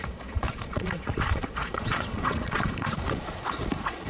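Footsteps on a stony dirt trail: a quick, irregular series of short knocks and scuffs, with two louder steps about one second and three seconds in.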